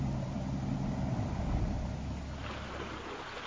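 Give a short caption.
An engine running steadily with a low hum.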